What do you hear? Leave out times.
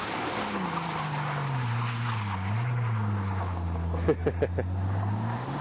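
Car engine revving up and down several times as the car spins its wheels through mud, over a steady hiss of spinning tyres and flung mud.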